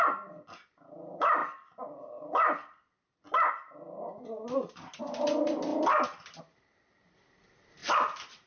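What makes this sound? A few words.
dog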